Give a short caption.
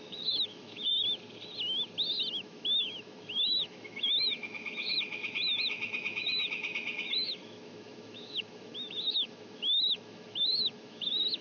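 Bald eagle chicks cheeping as they beg to be fed.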